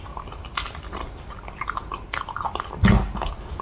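Close-miked chewing of goat head meat: wet, sticky mouth clicks and smacks at irregular intervals, with the loudest smack about three seconds in.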